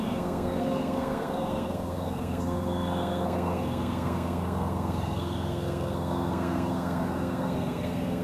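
A steady low engine-like drone, as from distant traffic or machinery, under insects chirping in short high pulses that repeat a few times a second.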